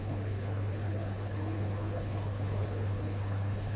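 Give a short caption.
Steady, unchanging low hum of running kitchen machinery, with a strong low drone and a faint airy hiss above it.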